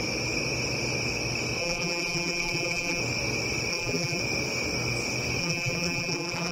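Crickets calling in a faint, steady, unbroken high-pitched chirring over a low background hum.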